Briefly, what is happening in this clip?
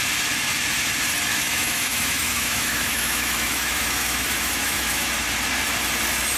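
Large sawmill band saw running steadily as its blade rips lengthwise through a thick timber beam, a continuous even machine-and-cutting noise.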